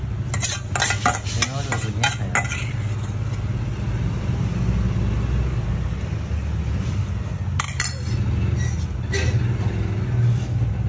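A metal spoon clinking and scraping against a stainless steel feeding bowl: a quick cluster of clicks about half a second in, and more around seven and a half and nine seconds in. A steady low hum runs under it.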